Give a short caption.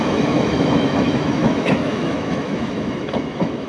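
Thameslink Class 700 electric multiple unit running past on the track, its wheels clicking over the rail joints with a steady electric hum.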